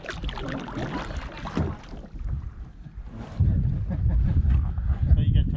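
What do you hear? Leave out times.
Canoe paddle strokes splashing and dripping in lake water, with people's voices faintly in the background.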